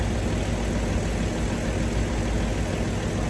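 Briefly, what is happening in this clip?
A truck's engine idling, a steady low rumble.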